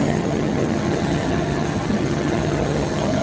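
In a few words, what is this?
aircraft engine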